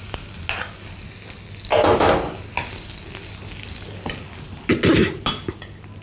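Hot tempering oil with mustard seeds, urad dal, chillies and curry leaves sizzling on mashed pumpkin, the sizzle dying away, while a metal spoon stirs it in a glass bowl with scattered clicks and louder scrapes about one and a half and four and a half seconds in.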